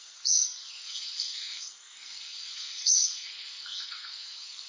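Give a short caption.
Outdoor ambience.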